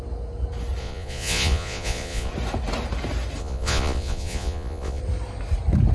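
Ursa Minor pop-up camper roof on a Jeep Wrangler being pushed open by hand from inside: scattered knocks and rustling, then a heavy low thump about five and a half seconds in.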